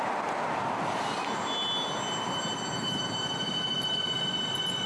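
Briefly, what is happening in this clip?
Siemens Nexas electric suburban train pulling out and running away along the track: motor and wheel-on-rail noise.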